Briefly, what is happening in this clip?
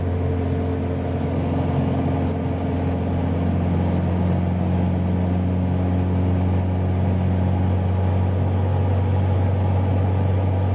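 Steady drone of a Jabiru J170 light-sport aircraft's four-cylinder engine and propeller in flight, heard inside the cabin: a constant deep hum with rushing noise over it.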